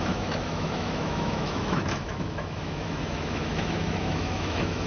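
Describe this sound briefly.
Caterpillar 320 hydraulic excavator's diesel engine running steadily under load as the machine lifts and swings a full bucket over to a dump truck.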